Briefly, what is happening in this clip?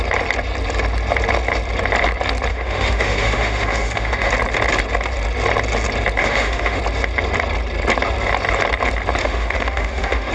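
Engine of a Trailmaster 200 XRX off-road kart running steadily under way on a dirt trail, with a heavy low rumble.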